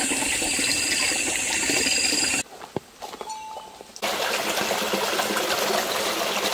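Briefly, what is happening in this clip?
Shallow stream trickling and running over gravel and stones.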